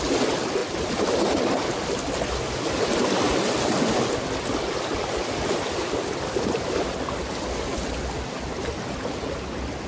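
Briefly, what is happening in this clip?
Small waves washing onto a pebble lakeshore.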